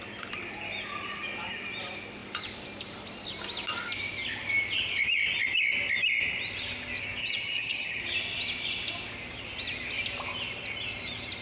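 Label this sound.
bird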